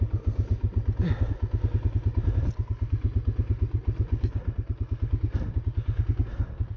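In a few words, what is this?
engine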